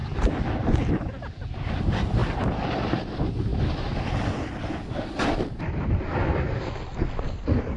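Wind buffeting an action camera's microphone on a fast-moving snowboard, with the board scraping and spraying through snow. The noise is loud and continuous, broken by irregular thumps.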